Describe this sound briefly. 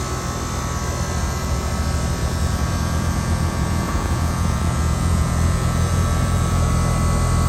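Bryant Legacy Line 116B single-stage air conditioner's outdoor condenser unit running.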